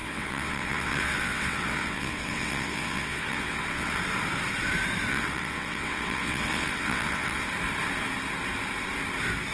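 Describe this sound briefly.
Sea-Doo personal watercraft engine running at speed over water, with the hiss of spray and wind.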